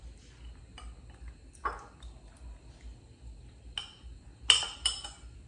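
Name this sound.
spoon and bowl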